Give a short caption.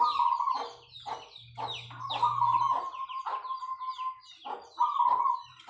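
Zebra doves (perkutut) cooing in repeated short trilled phrases, over continuous high chirping of small birds.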